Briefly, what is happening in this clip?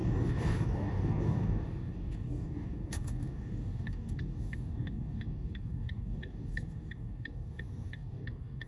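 Road noise inside a moving car: a loud low rumble of tyres and engine, with a few vehicles whooshing past.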